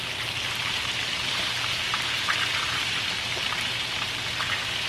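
King mackerel steaks shallow-frying in hot oil in a pan: a steady sizzle with scattered crackling pops.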